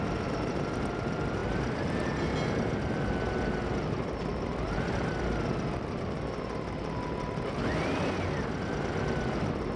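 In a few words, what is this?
engine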